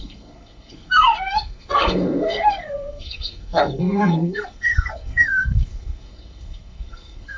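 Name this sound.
puppy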